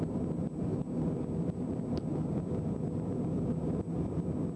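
Steady jet engine and airflow noise inside the passenger cabin of an Airbus A319 climbing out after takeoff.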